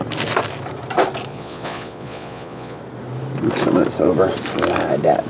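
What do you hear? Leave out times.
Foil-wrapped trading-card packs crinkling as hands sort and stack them, with an opened cardboard box being handled; the rustling comes in irregular bursts with short pauses.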